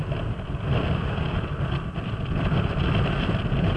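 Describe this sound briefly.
Kymco Downtown 300i scooter on the move in traffic: its single-cylinder engine running under a rush of wind on the microphone.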